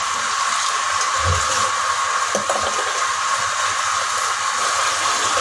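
Steady rushing hiss at an even level throughout, with a faint knock about two and a half seconds in.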